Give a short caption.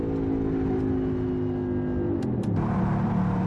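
Audi R8's 4.2-litre V8 with an Armytrix exhaust, heard from inside the cabin: the engine holds steady revs that sag slightly.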